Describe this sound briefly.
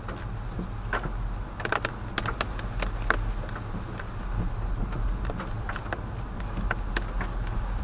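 Car driving on a wet street in the rain: a steady low road and engine rumble, with irregular sharp taps of raindrops hitting the windshield and roof.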